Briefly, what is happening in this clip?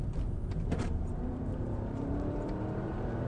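Mercedes-Benz SL500's 5.0-litre V8 running hard under acceleration.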